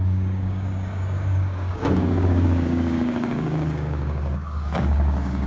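Semi truck's diesel engine brake (Jake brake) running loud under load as the truck comes down the track. The sound breaks off sharply and picks up again twice, about one and a half seconds in and about four and a half seconds in, with the pitch stepping down after the first break.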